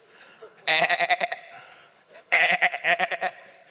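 A man imitating a sheep's bleat, two wavering "baa" calls about a second and a half apart.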